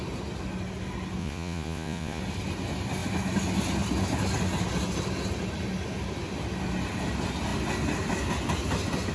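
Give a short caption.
Freight cars of a passing train rolling by at close range: a steady heavy rumble with a rapid, continuous clicking of steel wheels over the rail joints, swelling and easing slightly in loudness.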